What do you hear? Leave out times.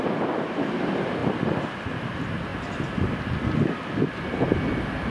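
Class 222 Meridian diesel multiple unit at a station platform.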